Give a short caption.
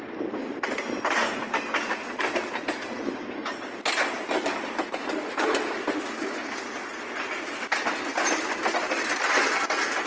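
Freight train rolling past, its steel wheels clacking over rail joints in a steady, uneven run of clicks over a continuous rolling rumble.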